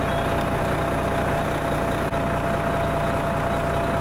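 A heavy engine idling steadily, with a thin steady whine above it.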